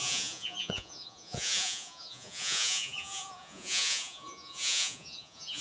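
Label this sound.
broom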